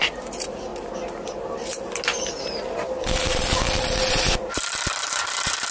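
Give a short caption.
Short steel pipe pieces being handled and set down on a steel block: scattered light metallic taps, clicks and scrapes.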